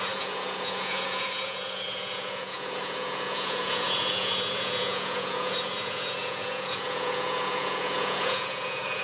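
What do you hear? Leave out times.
Bandsaw cutting through a thick block of wood along a marked line: a steady motor hum under the noise of the blade in the wood.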